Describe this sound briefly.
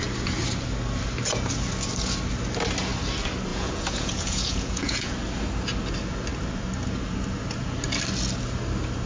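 A small hand tool clicking and clinking against the plastic shell and internals of a Logitech G Pro X Superlight mouse as it is taken apart. Scattered sharp clicks.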